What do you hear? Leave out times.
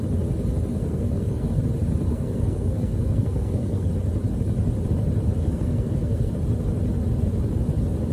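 Gas stove burner alight, its flame burning with a steady low rumble that does not change.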